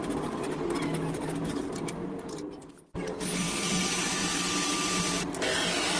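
Makita cordless drill/driver running as it drives in the steel bolts of a ballscrew end support, in two stretches with a brief break a little before halfway. The first stretch is a rattling run with dense clicking. The second is steadier, with a thin whine.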